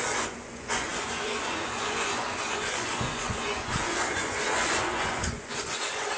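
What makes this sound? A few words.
dental float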